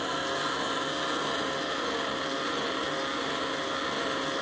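Spindle of a MillRight CNC M3 router milling aluminum plate with a small end mill: a steady whine of many held tones from the spindle over the continuous hiss of the cutter in the metal.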